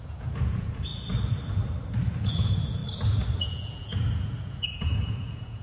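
Basketball bouncing on a gym floor in irregular thuds, with sneakers squeaking in short high squeals several times through the play.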